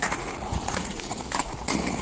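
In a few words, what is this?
roller skates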